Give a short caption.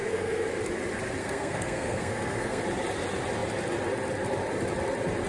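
Lionel O-gauge model train freight cars rolling past on the track, a steady rumble of wheels on the rails.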